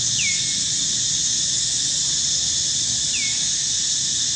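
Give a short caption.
Steady high-pitched insect chorus over a low background rumble.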